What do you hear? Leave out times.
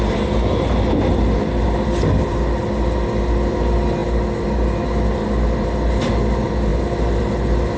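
Local train reversing slowly at a switchback: a steady hum from the train with a few sharp clanks.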